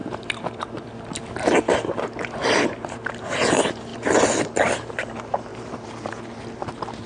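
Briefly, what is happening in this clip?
Close-miked wet eating sounds from a person eating goat head meat.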